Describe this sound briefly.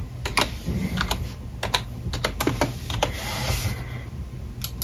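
Computer keyboard keys and mouse buttons clicking: a scattering of separate light clicks, some in quick pairs.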